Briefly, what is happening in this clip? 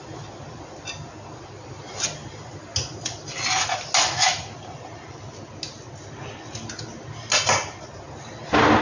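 Spatula and serving utensils knocking and scraping against a wok and a serving plate while prawn masala is stirred and served.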